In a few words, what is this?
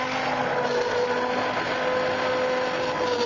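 immersion blender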